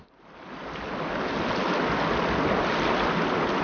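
Rushing water of a small river rapids, a steady even rush that fades in over about a second after a brief dip to silence near the start.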